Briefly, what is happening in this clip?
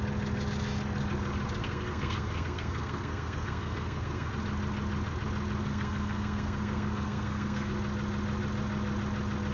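Renault tractor's diesel engine running steadily, heard from inside the cab.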